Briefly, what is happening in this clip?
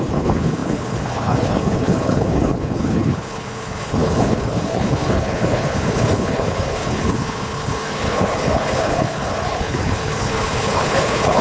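Electric fluid-extraction pump running, drawing CVT fluid out of the transmission through a hose: a steady whine with an uneven, rough rattle underneath.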